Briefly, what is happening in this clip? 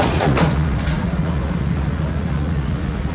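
Ford pickup truck's engine running at a steady low idle as the truck creeps forward.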